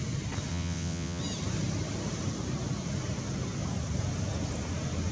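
Steady wind noise buffeting the microphone, a constant low rumble. Two short high chirps come through it, about one and a half seconds in and near the end.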